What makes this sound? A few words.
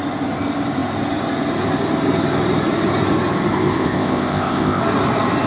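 dump truck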